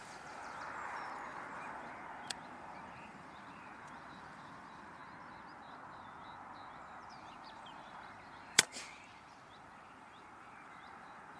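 A single sharp shot from a moderated Daystate Mk4 pre-charged pneumatic air rifle about two-thirds of the way in, followed a moment later by a fainter knock. Birds call faintly in the background.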